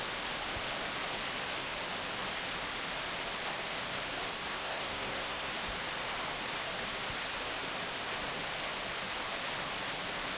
Small Waterfall (more distant approach)
At the National Park of Germany. In some spots there is unfortunately a little bit of recorder movement noise. But there is still a lot of audio that can be used without a problem. Normalized +6db.
waterfall, waterfall-distant-recording